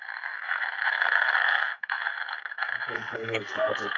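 Radio static: a steady, tinny hiss that cuts out for an instant about two seconds in. Voices start to come through it near the end.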